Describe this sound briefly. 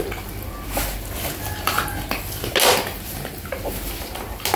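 Mother dog eating rice from a plastic plate: irregular wet chewing and lapping.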